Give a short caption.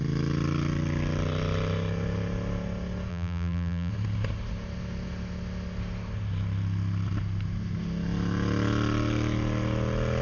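Yamaha MT-07's parallel-twin engine through an Akrapovic titanium exhaust, heard from the rider's seat at road speed over wind noise.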